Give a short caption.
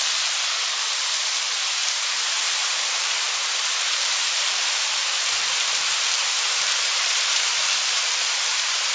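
Small waterfall: a thin stream of water falling over a rock ledge and splashing onto the rocks below, making a steady, hissing rush.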